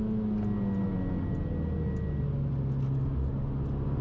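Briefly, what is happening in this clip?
Cabin sound of a tuned 2012 Renault Mégane R.S. 265's turbocharged 2.0-litre four-cylinder engine driven hard: revs climbing under throttle and dropping sharply at gear changes, repeatedly.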